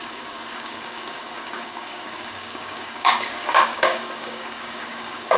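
Onion-tamarind gravy frying faintly in oil in a kadai as a spoonful of salt is tipped in. From about three seconds in, a spoon gives sharp knocks in two pairs.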